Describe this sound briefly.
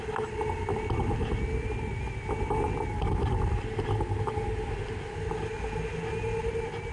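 Wind rushing over the camera microphone during a tandem paraglider flight.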